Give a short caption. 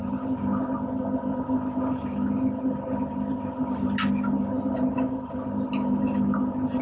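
Steady, even hum of the fishing boat's motor.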